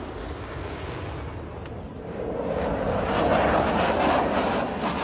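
Aircraft engine noise from a plane flying overhead, a steady roar that swells to its loudest about three and a half seconds in and then eases slightly.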